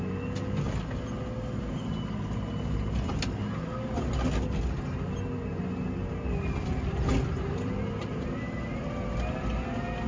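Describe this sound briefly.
Komatsu WA100 wheel loader's 4.9-litre diesel engine running under work, its pitch rising and falling as it revs, with a few brief clunks.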